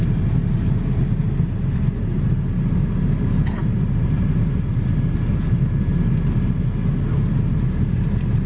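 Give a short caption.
Steady cabin noise inside a Boeing 787-8 airliner.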